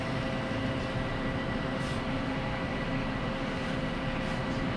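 Schaerer Coffee Art Plus bean-to-cup coffee machine running steadily in its brew cycle, a continuous mechanical hum, with a short click near the end.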